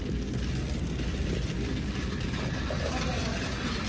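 Shopping cart rolling along a hard supermarket floor, its wheels and wire basket giving a steady low rumble.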